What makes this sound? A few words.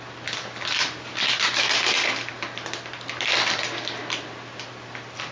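handling noise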